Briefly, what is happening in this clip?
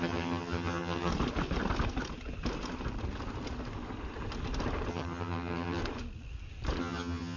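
Mountain bike riding down a rough trail: continuous rushing and rumbling noise of tyres and bike rattling over the ground, with wind on the microphone.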